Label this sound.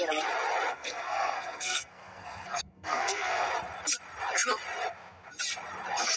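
spirit box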